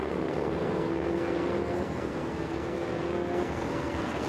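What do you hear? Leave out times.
Several classic racing motorcycles at full throttle, their exhaust notes overlapping and climbing in pitch again and again as they accelerate and change up through the gears.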